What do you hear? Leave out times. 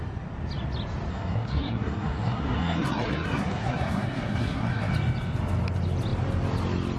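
Steady street traffic: the low rumble of passing cars and motorbikes, with short high-pitched chirps repeating over it.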